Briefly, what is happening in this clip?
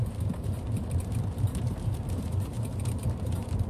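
Inside a moving car on a rain-wet road.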